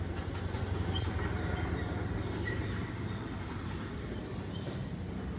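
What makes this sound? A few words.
vehicle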